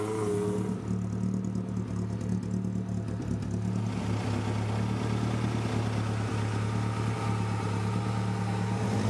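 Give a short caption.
Off-road 4x4 engine running.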